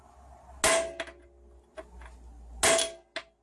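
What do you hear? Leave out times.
Three sharp metallic taps of a mallet on a steel punch held against a seized Torx bell-housing bolt, each ringing briefly: shock-tapping to break the bolt free.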